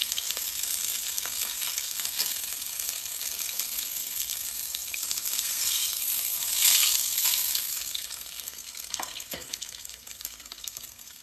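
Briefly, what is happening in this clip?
Eggplant omelette frying in hot oil in a pan, a steady sizzle.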